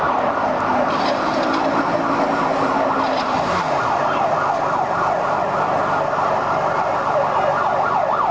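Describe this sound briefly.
Street traffic at a tram junction.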